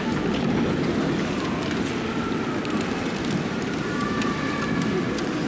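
Steady hiss of a large gym hall's background noise, with scattered faint clicks and a single soft thump about half a second in.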